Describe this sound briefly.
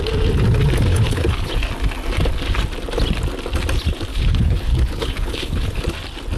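Wind buffeting the microphone in irregular gusts, over a steady crackling hiss.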